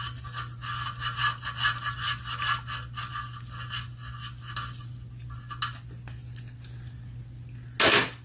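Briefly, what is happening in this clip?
Socket ratchet clicking in runs as nuts on the front catalytic converter at the exhaust manifold are loosened, with a few sharp metallic clinks of the tool against the metal.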